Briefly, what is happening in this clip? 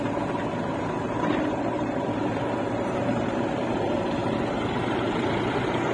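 Diesel engines of farm tractors and a backhoe loader running steadily.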